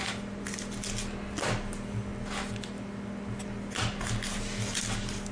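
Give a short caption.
Trading cards being handled: a few sharp clicks and lighter ticks as a stack of cards is thumbed through and tapped, over a faint steady hum.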